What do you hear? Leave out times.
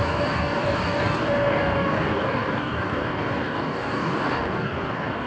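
Sur-Ron X electric dirt bike's motor and chain drive whining while riding.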